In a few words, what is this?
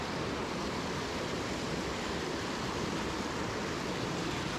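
stream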